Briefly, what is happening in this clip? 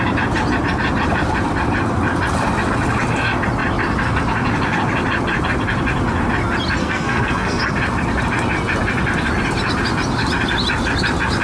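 Ducks quacking in quick repeated runs over a steady low background rumble.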